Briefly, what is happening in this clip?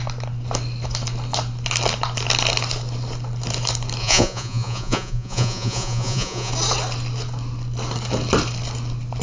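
Plastic packaging crinkling and small clicks as the bead strands of a hanging crystal-bead ornament are untangled by hand.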